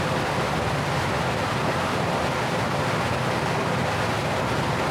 Soundscapes > Nature
Ambiance Old Mill Ribeira dos Caldeirões Loop Stereo 02
Old Mill - Close Recording - Loop Recorded at Ribeira dos Caldeirões, São Miguel. Gear: Sony PCM D100.